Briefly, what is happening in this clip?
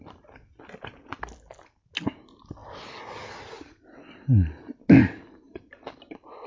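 Close-miked chewing and crunching of crispy fried pork belly and rice, with many sharp crackling bites and wet mouth sounds.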